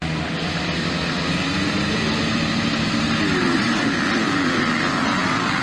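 A pack of MX1 motocross bikes revving loudly together at the starting gate, then accelerating hard off the line about halfway through, their engine pitches shifting as they launch.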